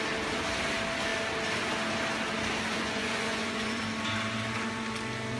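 Horizontal paper baling machine and its feed conveyor running: a steady mechanical din of hiss and motor hum, with a deeper hum coming in about four seconds in.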